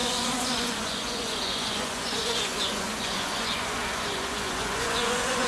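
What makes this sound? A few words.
honeybees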